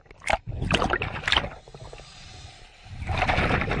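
Water sloshing and splashing around a camera at the water's surface, in two main surges: one about a second in and a louder one near the end.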